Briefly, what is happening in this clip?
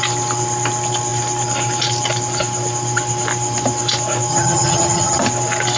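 Close mouth sounds of a person eating noodles and fried dried fish by hand: scattered small wet clicks and smacks of chewing, a few sharper ones, over a steady low hum.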